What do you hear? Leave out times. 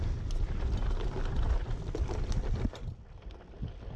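Wind buffeting the camera microphone in a steady low rumble, with scattered clicks and rattles from a bicycle bumping along a dirt trail.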